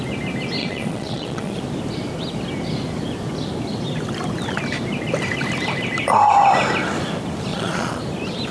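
Outdoor lakeside ambience with birds chirping while a hooked carp is played on rod and reel. A rapid run of clicks comes twice, and one short, louder noise comes about six seconds in.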